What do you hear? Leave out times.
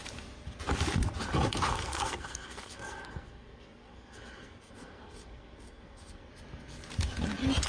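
Foil booster packs and their cardboard display box being handled: rustling and scraping.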